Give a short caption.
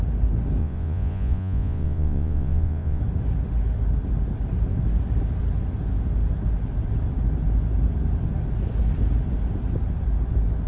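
Wind buffeting the microphone over the steady drone of a tugboat's diesel engine running underway, with wash of the sea beneath.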